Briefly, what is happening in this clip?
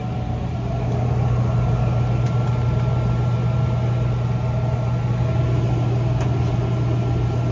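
Evaporator fan motor in a refrigerated produce display case running, a steady low hum with a faint steady high whine above it.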